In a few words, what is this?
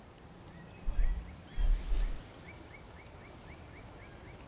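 camera shutter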